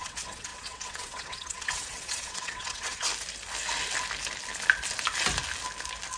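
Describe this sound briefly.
Soy sauce, ketchup and garlic oil glaze sizzling faintly in a non-stick wok as a silicone spatula stirs it round.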